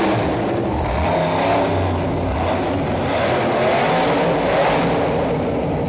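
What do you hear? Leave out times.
Monster truck's supercharged V8 engine revving loudly, its pitch rising and falling again and again as the truck is driven hard.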